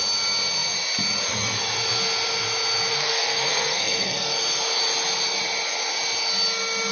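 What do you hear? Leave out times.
AutoBot ABV001 cordless handheld car vacuum running: its small high-speed motor whines steadily over the hiss of rushing air. A few dull knocks come from the unit being handled.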